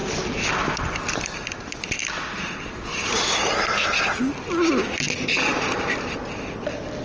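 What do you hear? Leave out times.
Handling noise of a handheld camera being carried across a gym and set down: rustling and scuffing with scattered sharp clicks.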